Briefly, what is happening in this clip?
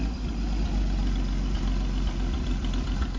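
Freshly rebuilt Continental F227 six-cylinder flathead gasoline engine running, being set up after the rebuild.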